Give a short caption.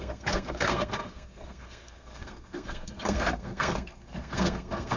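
Old truck wiring harness being pulled and worked loose from behind the dash: irregular rustling, scraping and clicking of wires, old electrical tape and connectors, in uneven bursts.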